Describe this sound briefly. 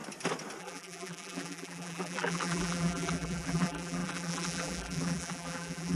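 Mountain bike riding downhill on a leaf-covered forest trail: tyres rolling and rustling over dry leaves and dirt, with repeated clicks and knocks from the bike over bumps and roots.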